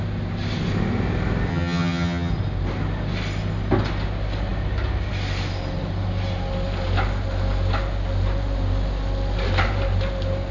Sec., Zhongyang N. Rd., Beitou Dist., Taipei City - Road Construction
Beitou District, Taipei City, Taiwan, 12 November, 13:37